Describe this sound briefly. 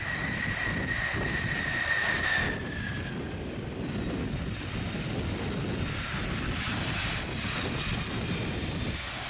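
Boeing 747-400F's four jet engines during landing and rollout: a high whine that slowly falls in pitch over a low rumble.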